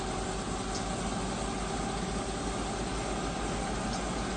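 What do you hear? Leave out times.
Heavy vehicle engine running steadily at a constant speed, with a steady hum.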